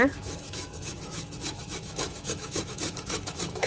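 Tomato being grated by hand on a metal box grater: a quick, even run of rasping strokes.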